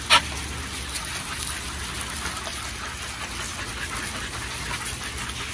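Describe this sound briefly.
Dogs moving about on loose pea gravel: faint scattered paw steps over a steady low rumble.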